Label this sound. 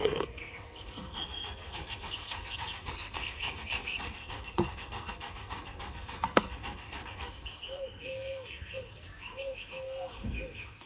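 pouring water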